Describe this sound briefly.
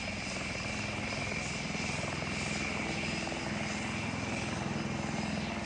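HAL helicopter's rotors and turbine engines running at takeoff power as it lifts off the runway and climbs away: a steady rotor throb under a high turbine whine.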